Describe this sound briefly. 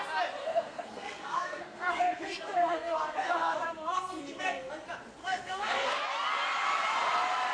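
Several voices talking over one another on stage, heard with the ring of a large hall.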